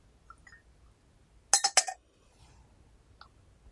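Teaware clinking: three quick, sharp clinks with a short ring about two seconds in, and a few faint clicks before and after.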